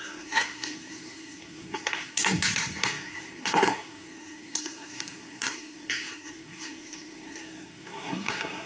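A few light, scattered clicks and taps as metal multimeter test probes are handled and touched against a temperature controller's screw terminals, the loudest a little past two and a half and three and a half seconds in, over a faint steady hum.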